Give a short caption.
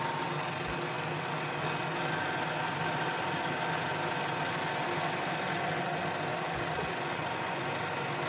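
Voest Alpine DA180 lathe, with its 3 kW three-phase motor and geared headstock, switched on with a clunk and whining up to speed.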